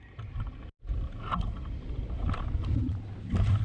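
Rustling and crackling of tall dry weeds as someone pushes through them, over a low rumble of wind on the microphone, with sharper crackles about one and a half, two and a half and three and a half seconds in. The sound cuts out completely for a moment about a second in.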